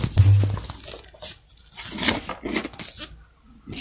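A single sharp knock about half a second in, then a few faint rustles: handling noise from a handheld phone's microphone being bumped and moved.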